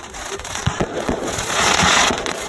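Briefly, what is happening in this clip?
Aerial fireworks going off.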